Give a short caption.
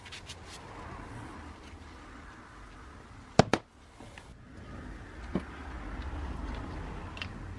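Angle grinder housing parts being handled on a workbench.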